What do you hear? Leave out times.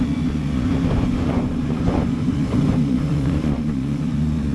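CFMOTO 450MT motorcycle's parallel-twin engine running steadily while riding, with road and wind noise.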